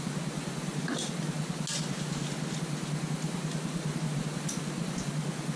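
Caulking gun and silicone cartridge being handled: two sharp clicks about a second in, then a few faint ticks later, over a steady low room hum.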